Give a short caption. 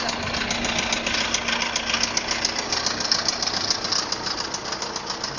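Fiat 1.3 Multijet 16-valve turbodiesel four-cylinder running with a fast, ugly knock that gets heavier when revved.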